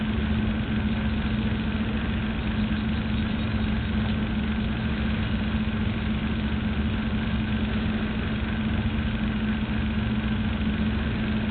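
Steady mechanical hum with one constant low tone and an even rumble underneath, unchanging throughout.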